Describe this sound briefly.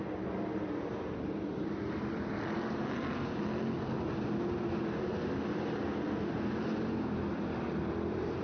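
Engines of a pack of hobby stock race cars running hard around a dirt oval, loud throughout, their pitch wavering as the cars circle.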